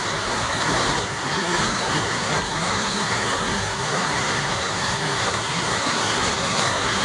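Steady hiss of heavy rain and tyres on a wet road, heard from inside a moving transit bus.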